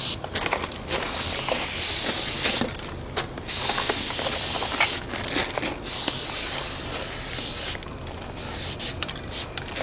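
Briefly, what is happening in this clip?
Aerosol spray-paint can hissing in repeated bursts as graffiti is painted.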